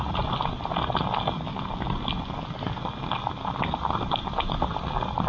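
Thick butter chicken sauce simmering in an open pot on a gas canister stove, its bubbles popping in many small, irregular plops.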